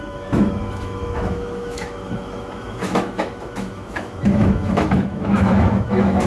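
Knocks, clatter and scraping as a metal kitchen chimney hood is handled and lifted into place against the wall, with a few separate knocks early on giving way to denser rubbing and knocking in the last two seconds.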